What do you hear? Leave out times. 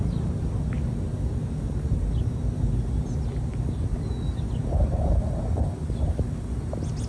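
Footsteps of someone walking a paved back alley, over a steady low outdoor rumble, with birds chirping briefly here and there.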